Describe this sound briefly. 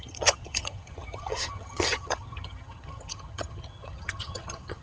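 A person chewing food close to the microphone, with wet mouth clicks and smacks scattered through, over a low steady hum.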